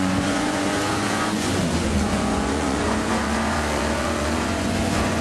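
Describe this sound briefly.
Holden VP Commodore's 3.8-litre V6 heard from inside the cabin at racing pace, its pitch climbing under acceleration and falling back several times as it is pushed around the circuit.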